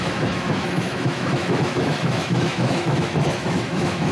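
Norfolk Southern freight train rolling past, its cars clattering steadily with rapid irregular clicks of wheels over the rail joints.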